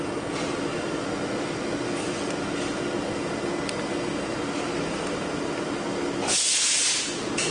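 Steady mechanical hum from background machinery, with a few faint clicks of a hex-key driver against the steel vise. A loud hiss lasting under a second cuts in near the end.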